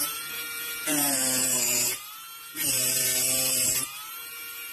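12 V DC mini rotary grinder (18,000 rpm) fitted with a cutting disc, running with a steady high whine. The whine swells louder and harsher briefly at the start, then twice more for about a second each.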